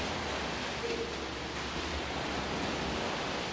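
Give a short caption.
Two swimmers racing across a pool, kicking and stroking hard.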